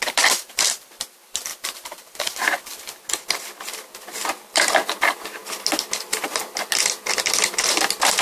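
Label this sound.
plastic wrapper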